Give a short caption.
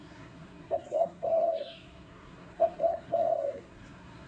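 Spotted dove cooing.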